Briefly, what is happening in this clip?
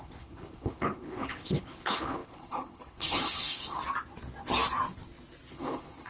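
Two dogs play-fighting at close quarters: short dog vocal noises, mouthing and scuffling come in irregular bursts, with a few sharp snaps.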